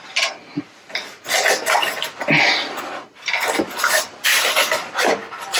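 A string of short, irregular scrapes and light knocks: the legs of a pink flamingo lawn statue being worked into its body, the parts rubbing against each other.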